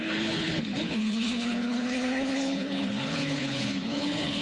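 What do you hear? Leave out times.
Several autocross race car engines running hard at once, their pitches rising and falling and crossing one another as the cars accelerate and lift around the dirt track.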